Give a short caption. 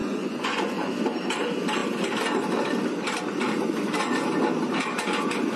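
Kobelco crawler excavator running steadily while it works a grapple rake through wood debris, with scattered knocks and clanks from the attachment.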